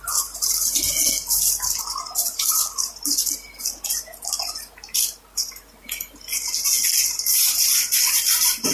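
Footsteps crunching and rustling through dry grass and brush on a dirt path, a scratchy hiss that comes in uneven bursts a few tenths of a second apart, with a dull thump near the end.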